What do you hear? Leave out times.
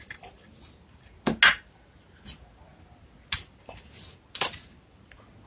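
Scattered small clicks and taps of a solar light's circuit board, battery cell and wires being handled on a workbench.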